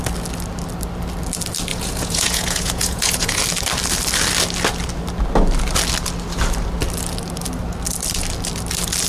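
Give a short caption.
Packaging being handled: wrapping crinkling and tearing in irregular bursts, with sharp clicks and a few light knocks.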